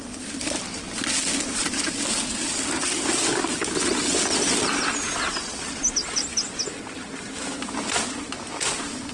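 Rustling and swishing of dry grass and reeds as someone moves through them, with scattered clicks and several sharp snaps near the end. A small bird chirps a few quick notes partway through.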